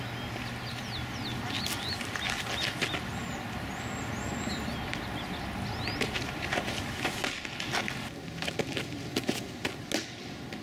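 A 57 mph softball curveball popping into the catcher's mitt with one sharp smack about seven seconds in, with a few lighter taps around it.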